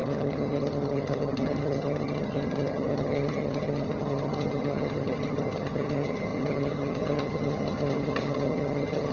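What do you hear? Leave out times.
Mince frying in a wok over a gas flame.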